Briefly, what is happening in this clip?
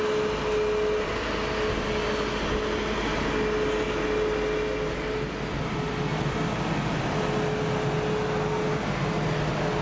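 Large Claas Xerion tractors working a silage pit: heavy diesel engines running steadily under load, with a strong steady whine throughout.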